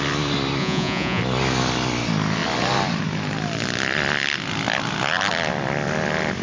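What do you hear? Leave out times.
Pit bike engine revving hard while the bike is ridden, its pitch repeatedly climbing and dropping with throttle and gear changes. It grows louder and quieter as the bike moves nearer and farther away.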